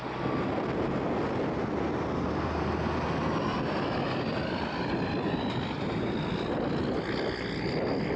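Wind buffeting the microphone, loud and steady, with faint vehicle noise whose pitch slides in the second half.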